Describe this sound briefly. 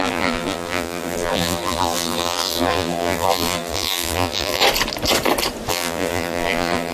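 Close-miked eating: crunching bites and chewing.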